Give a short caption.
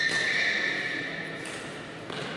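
Badminton rally sounds echoing in a sports hall.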